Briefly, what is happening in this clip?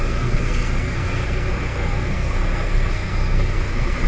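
ATV engine running steadily as the quad rides along a packed-snow trail, with a heavy low rumble and scattered knocks and rattles over bumps.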